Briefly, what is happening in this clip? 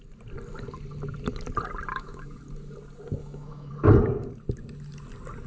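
Muffled underwater sound heard through a submerged camera: gurgling water movement over a low steady hum.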